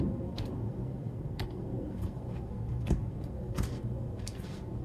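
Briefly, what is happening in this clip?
Irregular, faint clicking of a computer mouse and keyboard, about a dozen clicks spread unevenly, over a low steady background hum.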